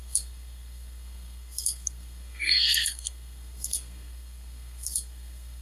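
Computer mouse clicking: several short, sharp clicks, some in quick pairs, about a second apart, with a brief soft rustle about two and a half seconds in.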